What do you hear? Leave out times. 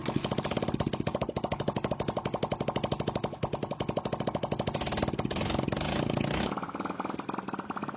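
Freshly rebuilt TVS XL 100 single-cylinder four-stroke engine running, with fast, even firing pulses.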